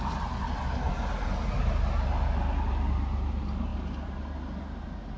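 Box truck driving past on the street, its engine and tyre noise swelling to a peak about one and a half seconds in, then fading as it moves away.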